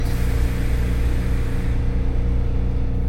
Su'ao Township, Yilan County - Yilan Line
Local Train, from Xinma Station to Su'ao Station, Binaural recordings, Zoom H4n+ Soundman OKM II
Yilan County, Taiwan, 7 November